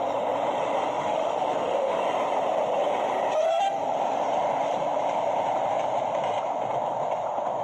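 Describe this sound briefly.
SNCF BB 67000 diesel locomotive hauling a TER train past.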